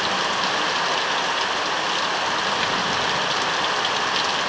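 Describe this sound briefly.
Steady heavy rain falling, with rolls of thunder rumbling low several times.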